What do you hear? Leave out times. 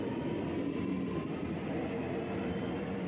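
Electric suburban train pulling away from the platform, its traction motors whining in several tones that rise slowly in pitch as it gathers speed, over a steady rumble of wheels on rail.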